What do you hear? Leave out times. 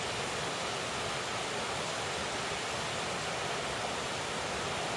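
Water rushing over a low concrete weir.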